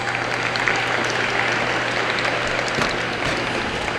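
Applause from a small crowd, starting just after the routine ends, fullest in the middle, and thinning out near the end.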